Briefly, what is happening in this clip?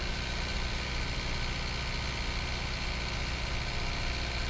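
Hino Liesse bus's 4,728 cc J05D four-cylinder diesel engine running steadily: an even, low drone with only slight shifts in pitch.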